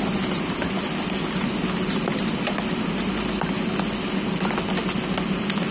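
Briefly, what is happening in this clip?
Light rain falling, with scattered sharp drop ticks over a steady hiss of rain, the drops pattering on a plastic raincoat close by.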